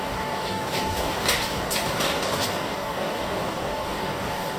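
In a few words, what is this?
room tone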